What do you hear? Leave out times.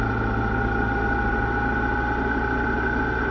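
Yamaha Royal Star motorcycle's V4 engine running steadily at road speed under a rush of noise, picked up by a camera mounted on the bike behind the windshield.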